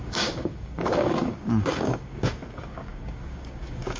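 Plastic toolbox being handled, making a few irregular clicks and knocks, the sharpest about two and a half seconds in.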